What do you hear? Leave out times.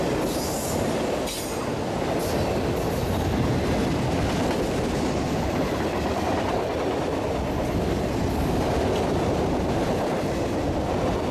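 Autorack freight cars rolling past on the rails: a steady rumble and rattle of wheels and car bodies, with sharp clicks now and then.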